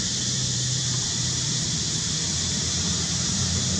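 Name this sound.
engine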